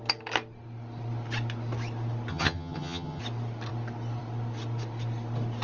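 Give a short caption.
Light knocks and clinks as a glass bowl and utensils are shifted on a plastic cutting board, and a paper towel rubbed across the board, over a steady low hum.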